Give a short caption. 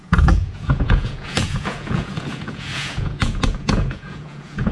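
Cardboard shipping box and packaging being handled.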